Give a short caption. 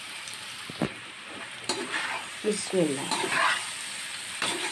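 Vegetables and boiled macaroni sizzling in a hot nonstick wok while a metal spatula stirs them, scraping and clicking against the pan.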